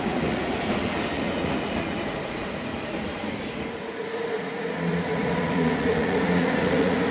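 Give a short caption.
SBB Re 460 electric locomotive and intercity coaches running past close by, wheels rumbling on the rails.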